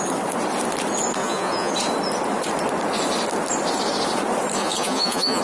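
Small clicks and rustling from a small metal capsule lighter being handled and slipped into a fabric side pouch of a belt sheath: one sharp click about a second in, and a run of small clicks near the end. Steady outdoor background noise runs underneath, with a few faint bird chirps.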